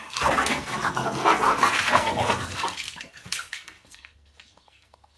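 An Australian cattle dog and a white dog snarling and growling in a short fight, loud for about three seconds and then dying away.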